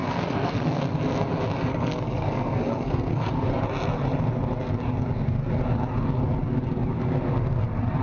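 F-16 fighter jet's engine running loud and steady as the jet climbs away overhead.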